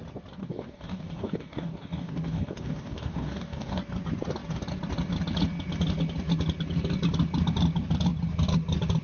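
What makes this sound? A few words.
car engine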